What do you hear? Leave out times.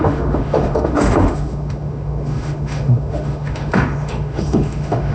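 Irregular clicks and metallic clanks of a 13 mm wrench working the battery cable terminal nut in a car's engine bay.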